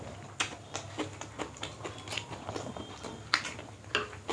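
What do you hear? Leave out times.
Two people eating rice and chicken curry with their hands: chewing and many short, irregular mouth clicks, mixed with fingers working rice on the plates.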